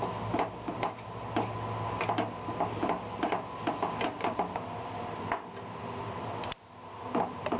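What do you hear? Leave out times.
Wooden spatula knocking and scraping against a non-stick frying pan as mashed potatoes are stirred and mixed, in irregular taps over a steady low hum.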